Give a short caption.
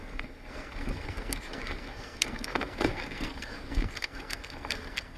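Mountain bike rolling over a rocky dirt trail: tyres crunching on dirt and rock, with frequent clicks, knocks and rattles from the bike.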